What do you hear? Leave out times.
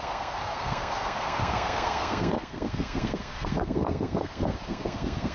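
Wind buffeting the microphone, with rustling foliage coming in irregular gusts and rumbles.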